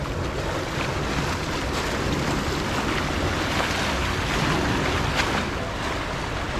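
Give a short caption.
Sea waves washing and breaking against shoreline rocks, with wind buffeting the microphone.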